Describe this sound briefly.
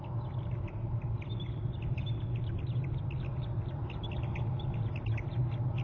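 Bald eagles giving alert calls.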